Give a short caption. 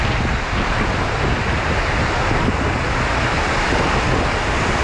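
Fast river water rushing around an inflatable raft, with wind buffeting the microphone.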